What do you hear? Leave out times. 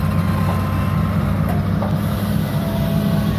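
Hitachi UH083 long-arm excavator's diesel engine running steadily under load, with whining hydraulics that shift in pitch as the boom and bucket move. A few short knocks come from the bucket working the ditch bank.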